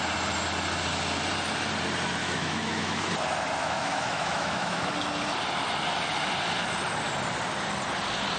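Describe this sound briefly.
Heavy lorries driving past at a roundabout one after another: diesel engines running and tyres on the road, a steady traffic sound that changes abruptly a few times as one truck gives way to the next.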